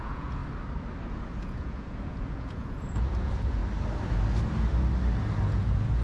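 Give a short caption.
Street traffic: cars passing on a busy road, a steady rush of noise.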